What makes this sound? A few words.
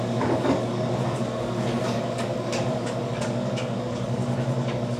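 wood lathe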